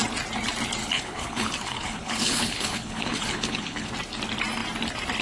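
A full pot of sour salmon soup simmering, with faint steady bubbling and small scattered pops.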